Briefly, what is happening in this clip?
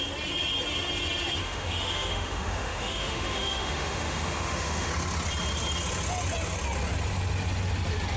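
Vintage cars driving slowly past one after another, their engines running at low speed.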